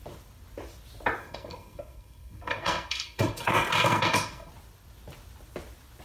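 Clear acrylic stamping blocks being gathered and knocking together: a few light scattered knocks, then a louder run of clacks about three to four and a half seconds in.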